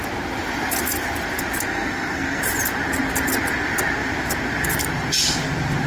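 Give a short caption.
Steady low rumble of outdoor background noise, of the kind made by distant traffic.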